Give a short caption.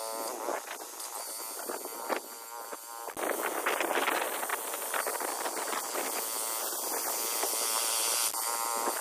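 Small engine of a walk-behind cultivator fitted with a plough, running steadily while it tills soil.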